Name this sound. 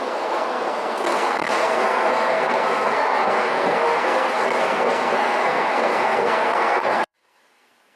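transit vehicle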